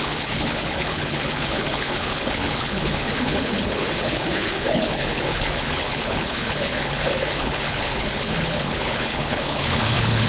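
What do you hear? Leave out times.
Tap water running steadily into a stainless steel sink and splashing into the water pooled in the basin.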